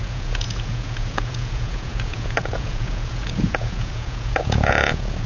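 Underwater ambience: a steady low rumble with several sharp clicks, and a short rushing burst about four and a half seconds in.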